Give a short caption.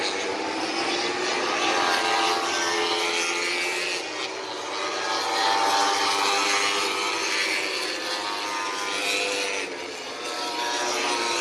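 Several MotoGP four-cylinder racing motorcycles passing at high revs, their engine notes overlapping and rising and falling in pitch with throttle and gear changes.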